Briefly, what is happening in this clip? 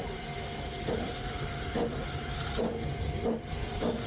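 Narrow-gauge steam locomotive pulling away with its train. Its chuffing exhaust beats start slowly and quicken steadily, over a hiss of steam from the open cylinder drain cocks.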